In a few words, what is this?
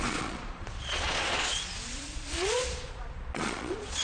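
firework battery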